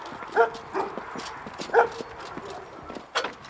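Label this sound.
dog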